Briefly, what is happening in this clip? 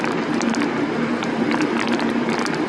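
Rain falling, a dense stream of small drop ticks close to the microphone, over a steady low hum.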